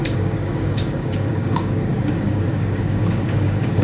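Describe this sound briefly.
Washing machine running, a steady low hum.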